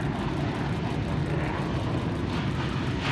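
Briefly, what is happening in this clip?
Aircraft engine running steadily on the ground, a loud continuous drone with no pauses.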